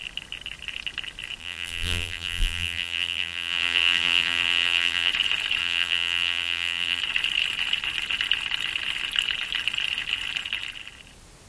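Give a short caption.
A black bear moving and drinking in a shallow pool: water sloshing and dripping with many small ticks.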